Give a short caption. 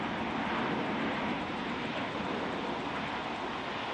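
Jet airliner engine noise.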